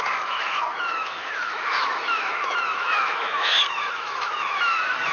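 A huge flock of birds calling all at once: a dense, unbroken chatter of short falling chirps and cries, with a faint low hum underneath.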